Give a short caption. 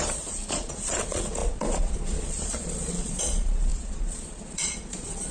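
Soft biscuit dough being kneaded by hand in a glass bowl: faint, irregular squishing and light knocks against the glass.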